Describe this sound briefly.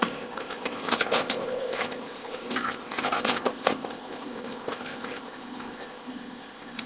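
Handling noises of work on a car's plastic front bumper and masking tape: scattered clicks, knocks and short rustles.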